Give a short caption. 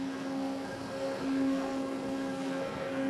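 Heavy machinery running with a loud, steady pitched hum over a rumbling mechanical noise; the background noise shifts abruptly a few times.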